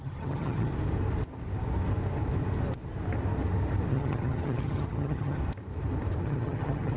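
Amtrak Northeast Regional passenger train running at speed, heard from inside the coach: a steady low rumble that dips for an instant four times.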